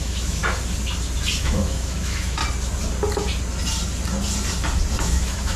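Close-up eating sounds: chewing fried calamari and shrimp and fingers picking at the food on the platter, a string of small crackles and clicks over a low steady hum.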